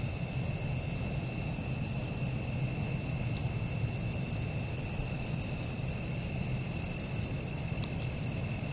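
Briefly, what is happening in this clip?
A steady high-pitched tone.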